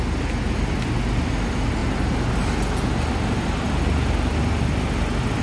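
Steady low background rumble with no distinct event.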